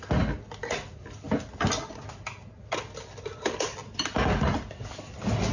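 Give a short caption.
Kitchen dishes and utensils clattering and knocking at irregular intervals, with several sharper knocks standing out.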